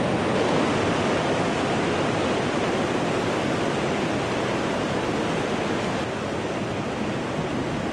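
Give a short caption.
Tsunami floodwater pouring over a seawall.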